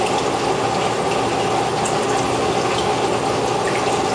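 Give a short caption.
Steady trickling and bubbling of water in a turtle tank, with scattered small drips and a faint steady hum from the tank's equipment.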